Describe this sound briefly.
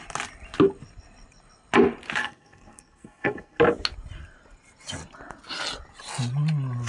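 Watermelon being bitten into and chewed close to the microphone: a series of irregular bites and chews.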